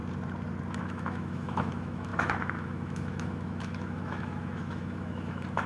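Burning timber house crackling and popping, with scattered sharp cracks, the loudest about two and a half seconds in, over a steady engine hum.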